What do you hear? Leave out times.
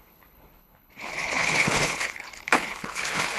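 Clear plastic packaging bag crinkling and rustling in stop-start bursts as a folded garment is handled and pulled out of it.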